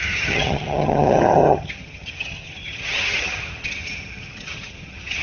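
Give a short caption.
Rustling, scraping and knocking of a caver's oversuit and climbing gear on a rope as he climbs up a rock shaft, in uneven swells.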